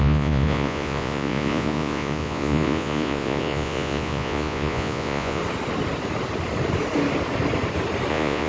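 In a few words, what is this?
room noise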